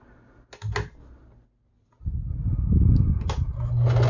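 Fabric being handled and pulled out from under the presser foot of a Meister Class 76 sewing machine: a single click about half a second in, then a couple of seconds of cloth rustling and dragging with a few sharp clicks and a short low hum near the end.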